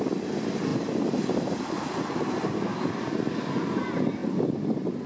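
Wind buffeting the microphone in an uneven rush, with small waves washing over a rocky pebble shore.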